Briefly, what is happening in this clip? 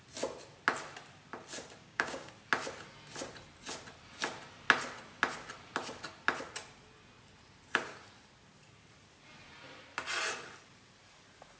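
Kitchen knife cutting ginger on a plastic cutting board: a few separate cuts.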